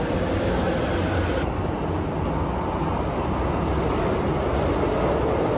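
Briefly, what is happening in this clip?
São Paulo Metro subway train approaching through the tunnel and running into the station platform, a loud steady rumble throughout.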